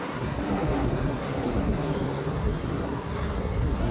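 Wind buffeting a microphone on a beach: a loud, steady rushing rumble, gustier in the lows.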